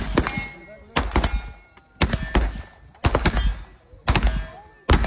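Gunfire: a quick group of two to four shots about once a second, six groups in all, each trailing off in echo.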